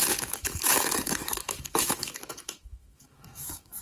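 Foil wrapper of a Pokémon trading card booster pack crinkling and tearing as it is opened by hand. The crackling is busy for the first two and a half seconds or so, then thins to faint rustles.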